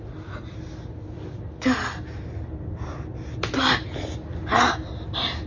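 A child's sharp, breathy gasps, four times starting about one and a half seconds in, like the sobbing breaths that come just before crying.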